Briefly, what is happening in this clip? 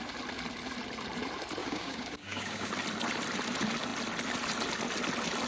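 Water gushing loudly and steadily along a small field irrigation channel.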